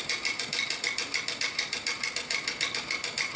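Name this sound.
clicking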